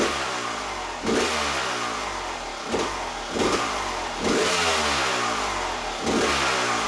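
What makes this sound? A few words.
motorcycle engine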